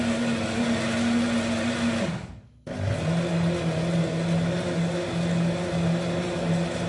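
Electric blender grinding sprouted wheat for samanak, its motor running steadily. It cuts out about two and a half seconds in, starts again half a second later, and runs on at a lower hum.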